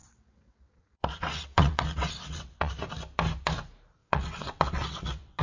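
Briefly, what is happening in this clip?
Harsh rasping, scraping strokes in quick irregular runs with short pauses, over a steady low hum.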